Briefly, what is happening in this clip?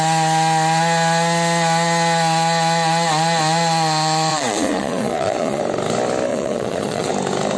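Two-stroke chainsaw cutting a felled coconut palm trunk. Its engine note runs steady at high revs.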